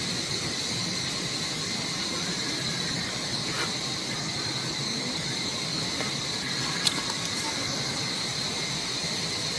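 Steady insect chorus, a continuous high buzz, with a single brief click about six and a half seconds in.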